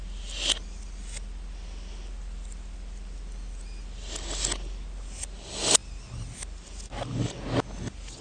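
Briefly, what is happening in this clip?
Plastic Lego pieces clicking and rattling as they are handled and pressed together: scattered soft clicks.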